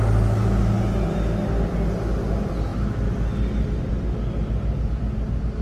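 A motor vehicle's engine hum, loudest at the start and fading away over about two seconds, leaving a low, fluttering rumble.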